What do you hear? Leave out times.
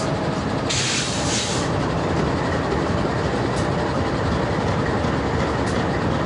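A GE C44-9W diesel locomotive running while standing still, its 16-cylinder engine giving a loud, steady drone.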